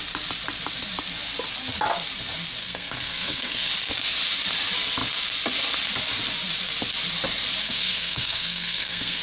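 Green onions sizzling in a skillet greased with butter cooking spray. A quick run of sharp clicks opens it, a louder knock comes about one and a half seconds in, and the sizzle grows louder from about three and a half seconds in, with scattered pops.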